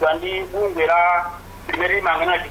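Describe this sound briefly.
Speech: a person talking on without pause, the voice thin and narrow, like sound over a phone line or radio.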